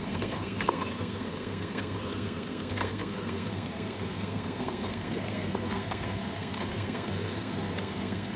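Sliced onions and ginger sizzling steadily in hot oil in a pot while a wooden spatula stirs them, with small scraping taps of the spatula against the pot.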